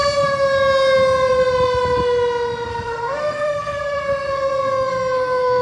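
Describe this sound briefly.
Fire engine siren wailing.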